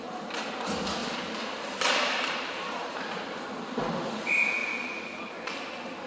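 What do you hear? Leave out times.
Ice hockey game sounds in an arena: several sharp knocks of puck and sticks against the boards and ice.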